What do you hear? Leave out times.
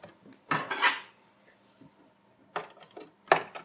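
Desktop PC parts being handled: about eight separate clicks and clatters of hard plastic and metal, as memory modules (DIMMs) are fitted into their motherboard slots. A faint steady low hum lies underneath.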